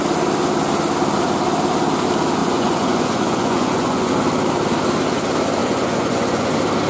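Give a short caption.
Engine of a mobile rice-milling machine running steadily and evenly, driving the huller.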